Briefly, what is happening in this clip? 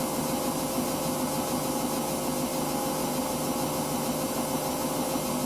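Hoover VisionDynamic front-loading washing machine spinning its drum at a steady speed in an intermediate spin, the motor giving a constant whine over the drum's hum; the owner puts this spin at only about 400 rpm.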